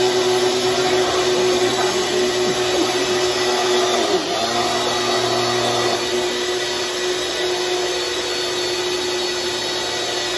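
Ninja personal blender's motor running steadily as it blends a thick drink, the cup held pressed down on the base. The pitch dips briefly about four seconds in, then steadies again.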